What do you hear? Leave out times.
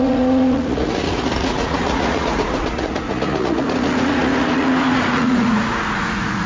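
Cars accelerating at full throttle, one pull after another.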